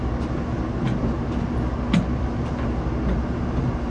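Steady low outdoor background rumble and hum, with a few faint, sharp ticks scattered through it and no speech.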